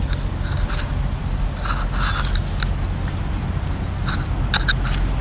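Steady low rumble of idling diesel semi trucks, with scattered scraping and rubbing from the phone being handled against clothing while walking.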